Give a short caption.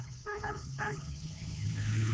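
Motor vehicles passing on a wet road, engines running and tyres hissing on the wet surface.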